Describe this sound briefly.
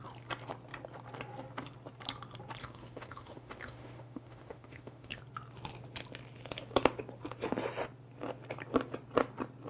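Close-miked biting, crunching and chewing of sauced fried chicken.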